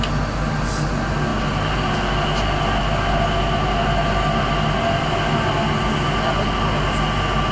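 Steady running noise inside an airport people-mover train cabin: a low rumble with a constant motor hum.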